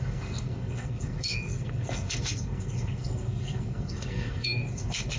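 A steady low hum with a few light clicks, and two brief small clinks that ring for a moment, about one and a half and nearly four and a half seconds in.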